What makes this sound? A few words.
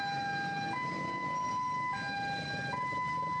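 siren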